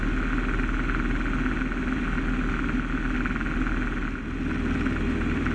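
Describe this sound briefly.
Single-engine propeller aircraft in cruising flight, heard from inside the cockpit: a loud, steady engine and propeller drone that dips briefly a few times.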